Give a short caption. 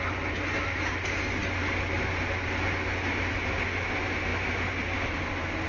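River ferry's engine running with a steady low drone and a constant rushing noise over it, unchanged throughout.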